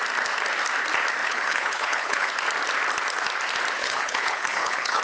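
Audience applauding: a steady round of clapping from a cinema crowd that fades out just after the end.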